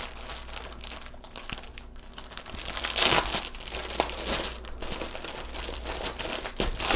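Clear plastic bags of round resin diamond-painting drills crinkling as they are handled and taken out of their outer bag, with louder crackles about two and a half seconds in and again near the end.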